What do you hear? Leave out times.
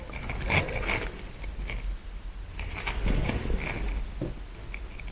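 Sheets of printer paper being handled and pressed together on a desk: faint rustling and crinkling in two spells.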